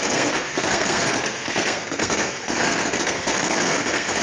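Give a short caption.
Fireworks display: a loud, dense, unbroken barrage of cracks and bangs from many fireworks going off at once, with only brief dips.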